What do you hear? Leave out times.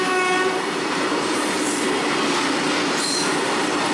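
Tarpaulin-covered BOXN freight wagons of an Indian Railways goods train rolling steadily past at close range: a continuous rumble of steel wheels on rail, irregular clicks over rail joints and intermittent high wheel squeals.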